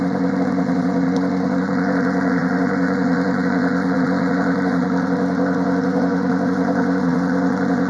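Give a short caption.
Ferrari 458 Challenge's 4.5-litre V8 idling steadily, heard close to the tailpipes.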